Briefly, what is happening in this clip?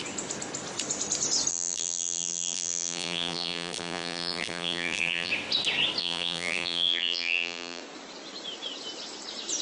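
Birds chirping and singing.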